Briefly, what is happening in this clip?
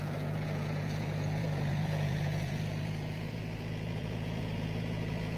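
Diesel engine of a New Holland TCE 50 tractor running steadily while it drives a flail mower through weeds.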